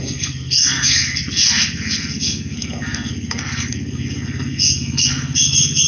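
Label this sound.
crow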